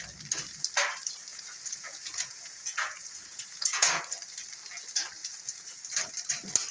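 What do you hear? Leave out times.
Hailstorm with heavy rain.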